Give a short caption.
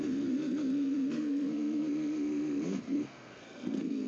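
Dirt bike engine running under throttle on a trail ride, its revs rising and falling.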